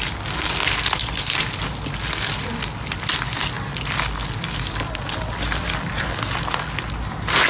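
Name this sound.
slime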